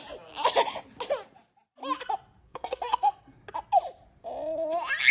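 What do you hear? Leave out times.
Small children laughing: first a toddler's laugh.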